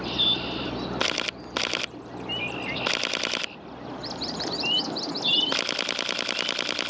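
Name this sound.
camera shutter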